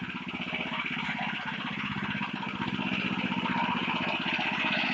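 Weima 13 hp single-cylinder petrol engine of a Motor Sich walk-behind tractor converted to a ride-on, running steadily as the machine drives along. It gets louder about three seconds in as it comes closer.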